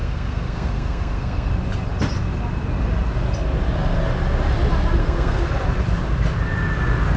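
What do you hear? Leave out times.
Street ambience: a steady low rumble of road traffic with faint voices in the background and a couple of sharp clicks.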